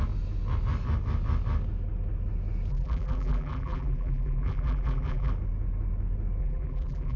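Pickup truck's engine running at low revs while reversing, heard from inside the cab. Three bursts of rapid beeping from the rear parking sensors sound over it.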